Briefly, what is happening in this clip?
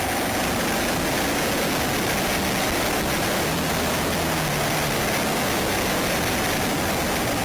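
Onboard sound of a vehicle driving on a gravel mountain track: the engine runs with its pitch rising and falling as the revs change, under a loud, steady rushing noise that overloads the recording.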